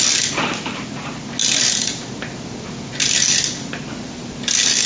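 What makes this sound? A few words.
ratchet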